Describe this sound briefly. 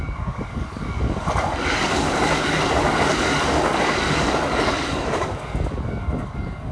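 A Japanese level-crossing alarm rings steadily while Kintetsu electric trains pass over the crossing.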